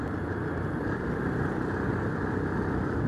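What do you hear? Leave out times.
Motorcycle on the move at a steady cruising speed, its engine and the rush of wind and road noise making an even, unbroken sound.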